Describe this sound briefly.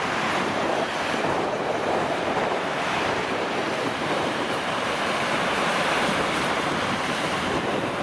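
Diesel trains moving through the rail yard: a steady rumble of engines and wheels on the track.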